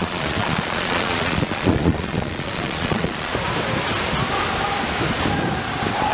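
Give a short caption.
Katekh waterfall, about 18–20 m high, pouring into its plunge pool: a steady, loud rush of falling water.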